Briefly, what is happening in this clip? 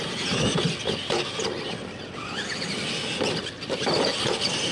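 Radio-controlled monster trucks racing on dirt: the electric motors and gears whine high.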